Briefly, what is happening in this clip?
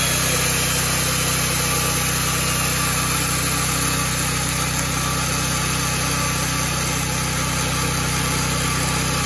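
Electric chain mortiser running and cutting a mortise into a timber beam: a steady motor drone under the hiss of the chain chewing through the wood.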